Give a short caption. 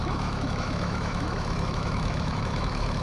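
YD-100 two-stroke motorized-bicycle engine running steadily.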